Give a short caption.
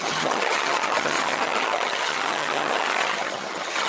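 Ocean surf: waves washing in and drawing back.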